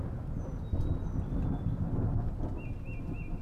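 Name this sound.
food chopper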